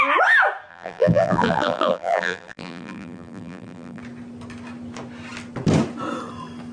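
A small dog gives a short rising vocal call, then a person laughs for about a second and a half. After a cut, a faint steady low hum runs under one sudden loud thump about five and a half seconds in as the cats move.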